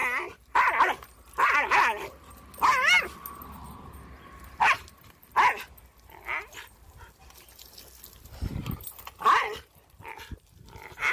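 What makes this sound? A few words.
dog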